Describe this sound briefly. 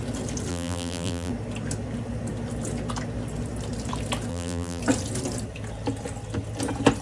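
Kitchen faucet running a thin steady stream into a stainless steel sink.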